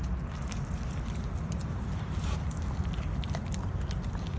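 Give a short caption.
Dog chewing raw pork ribs.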